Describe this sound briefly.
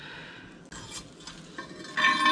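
Chrome motorcycle handlebar being handled and turned: light metallic clinks and taps.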